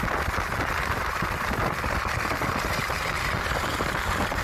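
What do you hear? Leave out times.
Steady rushing wind and road noise from a moving car, mixed with the low rumble of a passenger train running alongside.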